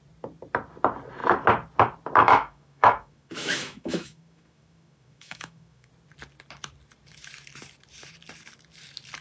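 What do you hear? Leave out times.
A bar of soap's printed wrapper being handled, crinkled and torn open.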